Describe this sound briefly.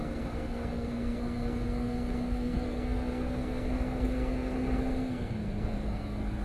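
Honda CBR150R motorcycle's single-cylinder engine running at a steady cruise, with wind rumble on the microphone. The engine note holds steady.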